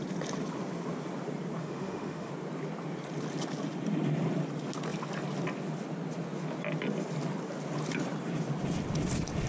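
Sea water lapping and splashing at the rocks as a landing net is worked through the surface, with several short sharp splashes in the second half. A gust of wind rumbles on the microphone near the end.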